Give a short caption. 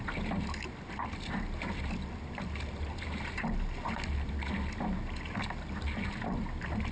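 Water splashing and lapping against the hull of a paddled kayak, with many small irregular drips and splashes over a low rumble of wind on the microphone.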